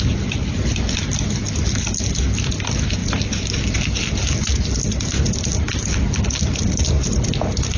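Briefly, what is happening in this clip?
Wire whisk beating a thick almond-flour and egg batter in a ceramic bowl: faint, irregular clicks of the wires against the bowl with soft squishing.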